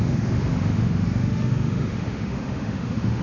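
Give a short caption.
Heavy, slow-moving city traffic: a steady low engine drone from a large intercity coach crawling past, with motorcycle engines alongside.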